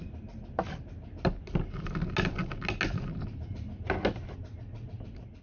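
Small plastic toy bones clattering and clicking as they are tipped from cardboard bowls back into a glass dish, with irregular knocks, over a low steady hum.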